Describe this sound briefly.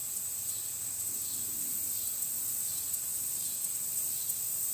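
Insect chorus.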